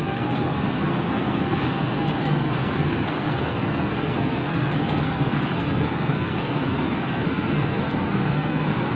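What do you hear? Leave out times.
Steady background noise: an even hiss and low rumble that holds at one level throughout, with no voice.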